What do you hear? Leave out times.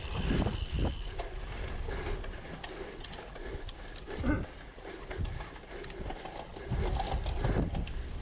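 A cyclocross bike ridden at race pace: wind buffeting the camera microphone over the rattle and knock of the bike and its tyres as it runs from a paved path onto bumpy grass.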